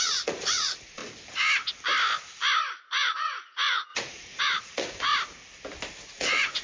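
Crows cawing over and over, about two or three harsh caws a second from several birds, as a spooky night-forest ambience.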